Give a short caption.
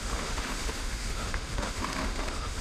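Mountain bike being ridden fast down a dirt trail: wind rumbling on the microphone over tyre noise on dirt and rock, with scattered clicks and rattles from the bike.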